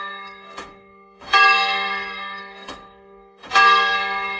Le Bourg, La Hoguette, France - La Hoguette - Église Saint-Barthélemy
La Hoguette (Calvados)
Église Saint-Barthélemy
12H